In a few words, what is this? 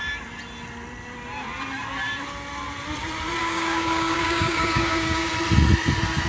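RC boat motor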